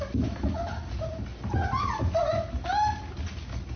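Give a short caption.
Miniature dachshund puppies whimpering and yipping: a string of about seven short, high-pitched cries that rise and fall.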